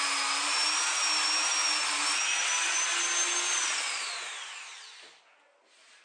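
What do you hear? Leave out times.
Handheld rotary tool running at high speed against the edge of a kydex sheath, its whine wavering in pitch as the bit meets the plastic.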